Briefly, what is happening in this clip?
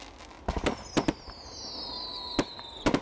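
Aerial firework shells bursting overhead: about ten sharp bangs.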